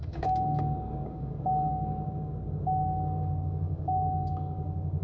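A 6.0-litre gas V8 in a Chevy Silverado 2500 starts about half a second in, catching at once and settling into a steady idle, heard from inside the cab. Over the idle a dashboard warning chime dings five times, about once every 1.2 seconds.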